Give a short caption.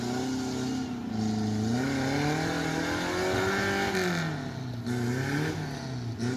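Suzuki Jimny 4x4's engine revving up and down under load as it crawls up a steep muddy bank, its pitch rising and falling with the throttle.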